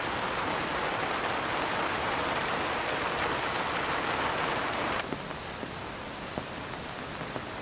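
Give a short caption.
Heavy rain falling steadily.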